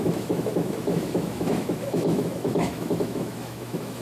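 Whiteboard eraser wiping across a dry-erase board in quick repeated rubbing strokes, which thin out near the end.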